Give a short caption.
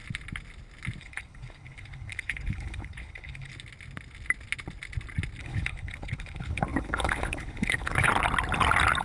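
Underwater sound from a diver's camera.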